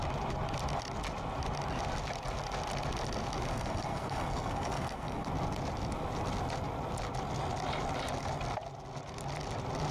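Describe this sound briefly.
Road bicycle riding at race speed, heard from an onboard camera.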